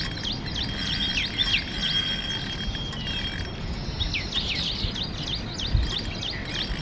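Birds chirping in quick, repeated short calls that sweep downward, over a steady outdoor noise bed, with a thin steady high tone that stops about halfway through.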